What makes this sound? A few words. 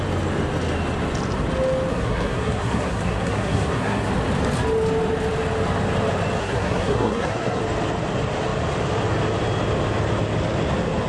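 diesel locomotive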